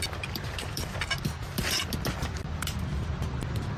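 Handling noise of a Kodiak canvas tent being spread out and straightened on gravelly ground: scattered clicks and rustles of the heavy canvas, with a louder rustle about two seconds in.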